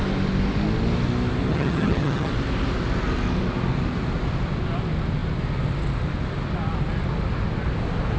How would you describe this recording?
Walking on the road, End of working hours, Footsteps and Traffic Sound